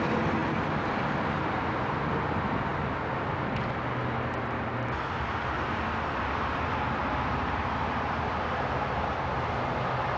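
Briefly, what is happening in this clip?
Steady running noise of a combined cooling-heating-power plant: a Capstone microturbine and the chiller units beside it, a constant rushing hum with a faint whine in it.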